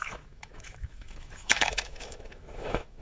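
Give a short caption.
Crushed white ice being bitten and chewed by mouthfuls close to a clip-on microphone: a dense, continuous run of crisp crunching and crackling.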